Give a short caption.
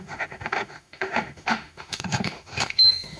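Hobby LiPo balance charger and its leads being handled: a run of clicks and rattles of plastic and cables.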